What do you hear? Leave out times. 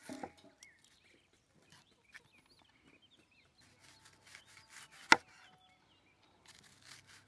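Kitchen knife slicing tomatoes and a red onion on a thick wooden cutting board, the blade knocking sharply and irregularly on the wood. A rooster clucks now and then.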